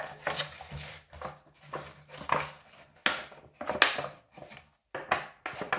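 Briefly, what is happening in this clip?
Cardboard packaging handled and pried open with gloved hands: irregular scraping, rubbing and tapping of cardboard as the sleeve is worked off a small box.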